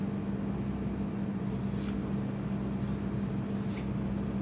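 Starch-coated tofu blocks going into hot deep-frying oil and sizzling quietly, with two faint crackles about two seconds in and near four seconds, over a steady low mechanical hum.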